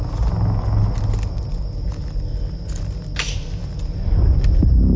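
Footsteps and rustling through forest undergrowth over a steady low rumble, with a few faint snaps. About four and a half seconds in comes a louder low thud that sounded to the walker like a big branch breaking.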